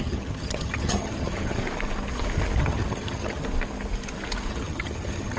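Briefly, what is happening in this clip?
Mountain bike rolling fast over a rocky gravel track: tyre crunch and chain and frame rattle.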